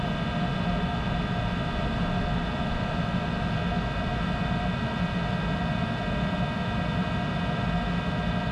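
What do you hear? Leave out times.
Monarch 10EE lathe running steadily, a pretty noisy whine of many steady tones over a low rumble, which the owner thinks comes from a bad bearing somewhere in the machine.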